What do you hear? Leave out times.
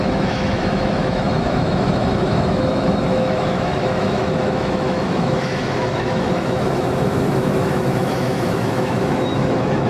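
ÖBB class 1144 electric locomotive rolling slowly into the platform, with its running gear rumbling and a steady whining tone. It grows louder as it draws up close.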